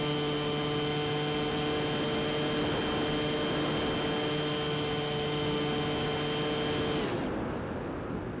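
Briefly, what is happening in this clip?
Bixler 2 RC plane's brushless pusher motor and propeller running with a steady whine, picked up by the onboard camera.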